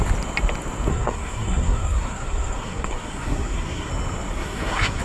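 Water sloshing and splashing, with a few small knocks and a low rumble throughout.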